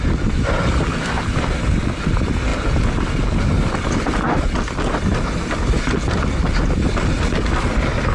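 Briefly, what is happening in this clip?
Wind buffeting the microphone of a bike-mounted action camera, with tyre and bike noise from a mountain bike riding fast down a dirt trail.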